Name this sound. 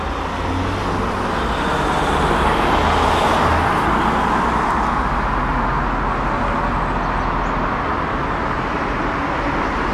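ambience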